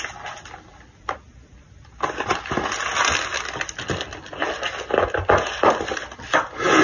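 Paper pages of a picture book being handled and turned: after about two seconds of near quiet, soft rustling begins, with a few sharp page flicks near the end.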